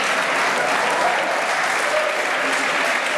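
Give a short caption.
An audience applauding steadily, with a few voices heard among the clapping.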